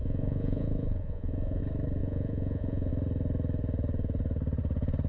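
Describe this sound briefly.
Dirt bike engine running as it is ridden down a rough dirt trail, the revs rising and falling with the throttle, heard from the rider's helmet.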